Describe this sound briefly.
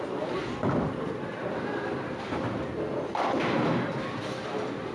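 Bowling-alley ambience.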